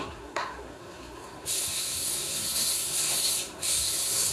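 Aerosol olive oil cooking spray hissing in two long bursts, with a brief break between them a little under three and a half seconds in. Two light clicks come first, about half a second apart.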